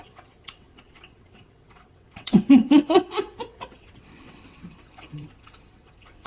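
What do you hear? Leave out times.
Close-miked chewing of king crab meat, with small wet mouth clicks and smacks scattered throughout.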